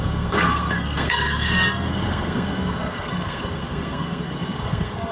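Two sharp metallic clanks with a brief ringing tail, about half a second in and again half a second later, as steel hardware lets go in a sudden column-removal test on a concrete building frame. A low steady hum underneath cuts out shortly after.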